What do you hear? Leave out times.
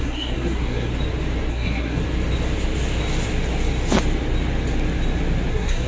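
Cabin noise on the upper deck of a Volvo B9TL double-decker bus under way: the Volvo D9A diesel engine and drivetrain running with a steady low hum over road noise.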